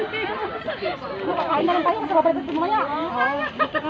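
People talking: continuous chatter of voices, with no other distinct sound standing out.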